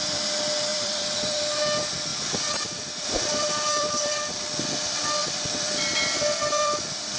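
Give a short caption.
CNC router spindle running at high speed while its bit carves a wooden door panel: a steady high whine over the hiss of the bit cutting wood.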